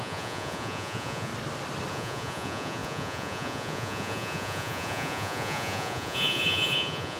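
Steady street traffic noise, with a short high-pitched beep about six seconds in.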